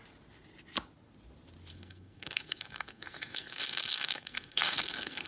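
A trading card pack's wrapper being torn open and crinkled, starting about two and a half seconds in and loudest near the end. A single light click comes about a second in.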